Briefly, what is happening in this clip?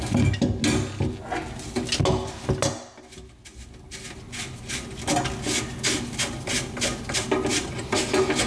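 Channel-lock pliers and the metal pop-up drain nut and rod being worked under a bathroom sink: irregular clicks, clinks and knocks of tool on metal parts.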